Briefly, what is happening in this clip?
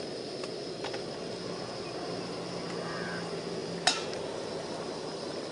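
Metal spoon stirring thick curry in a non-stick kadai, scraping through the sauce.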